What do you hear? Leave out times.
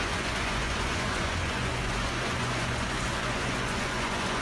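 Heavy rain falling steadily, an even hiss.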